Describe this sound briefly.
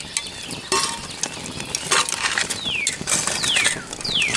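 Wood fire crackling.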